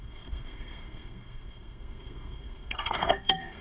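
Mostly quiet at first. About two and a half seconds in, a watercolour brush is swished in its rinse water and then clinks once, sharply, against the container, with a brief ring.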